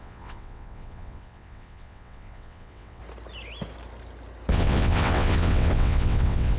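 A quiet low rumble, then a sudden loud boom like an explosion about four and a half seconds in. Its noisy rumble holds for a couple of seconds and then fades.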